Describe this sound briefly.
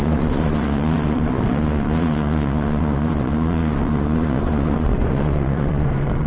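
1970 Honda CB175's air-cooled parallel-twin engine running at a steady cruising speed, heard from the rider's seat over steady wind and road noise.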